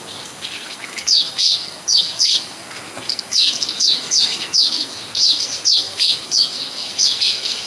Soundscapes > Nature
House Martins Migratory Behaviour
ORTF set up using Line Audio CM4's. At end of August right through to October, House Martin gather together in large flocks to feed on and off the cliffs below Tantallon Castle in East Lothian, just before they start their journey south to sub-Saharan Africa. Had to cut the low end quite a bit for this as never had sufficient wind protection. There's always next year! Recorded September 6th 2025.
birds, coast, field-recording, house-martin, nature, soundscape